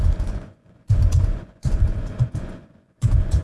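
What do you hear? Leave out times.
Typing on a computer keyboard: three runs of rapid key clicks separated by short pauses.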